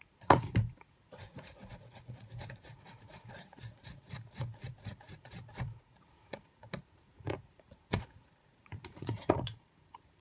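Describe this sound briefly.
Small metal tools clicking and scraping against the tape mechanism of an opened Sony EX999 cassette Walkman during repair.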